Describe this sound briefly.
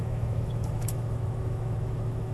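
Steady low drone of engine and road noise inside a vehicle cabin at highway speed.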